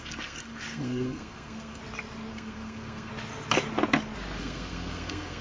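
Cooking oil heating in an aluminium kadai over a wood fire, with a faint crackle and a few sharp clicks and taps, the loudest cluster about three and a half seconds in.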